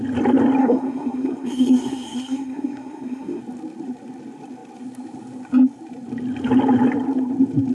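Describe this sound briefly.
Underwater breathing of a scuba diver through a regulator.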